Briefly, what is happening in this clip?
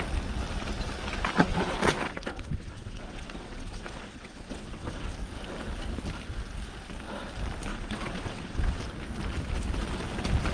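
Intense Tracer full-suspension mountain bike descending a wet, rocky, rooty trail: tyres rumbling and crackling over the ground, with wind on the microphone and sharp knocks and rattles from the bike.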